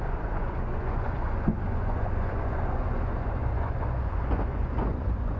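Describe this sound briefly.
Articulated lorry's diesel engine running steadily at low revs while it manoeuvres.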